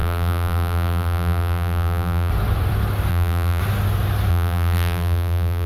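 Inside the cabin of a moving 1958 Edsel Citation: a steady low rumble from its V8 engine and the road, holding an even level.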